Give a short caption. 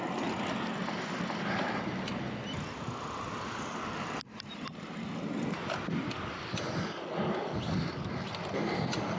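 Riding a bicycle along a path beside a road: a rushing noise of wind and traffic, with cars passing and sharp knocks and clicks from the ride.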